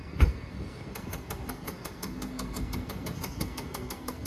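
A McLaren supercar's upward-opening door swung shut with one loud thud about half a second in. Rapid, even ticking follows at about six a second, over a low steady hum.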